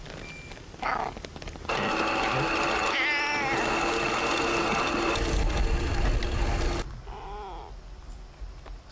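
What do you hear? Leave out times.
Cat meowing a few times, short calls that waver in pitch.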